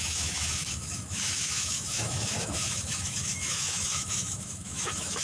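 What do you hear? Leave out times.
Rustling and crackling handling noises from gloved hands working close to the microphone, over a low rumble.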